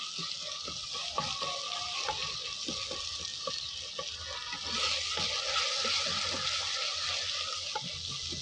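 Onion, tomato and ginger-garlic paste masala sizzling in ghee in a clay pot, stirred with a wooden spoon that gives light clicks and scrapes against the pot. The sizzle grows louder about halfway through.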